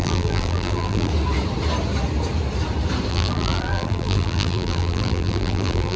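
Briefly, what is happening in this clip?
Freight train running past: a heavy low rumble of the wagons with a fast clatter of wheels over the rail joints.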